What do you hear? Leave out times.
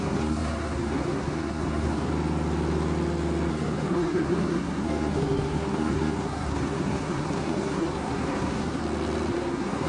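Diesel generator set's John Deere 6068 six-cylinder diesel engine running, a loud, even drone that holds one steady speed.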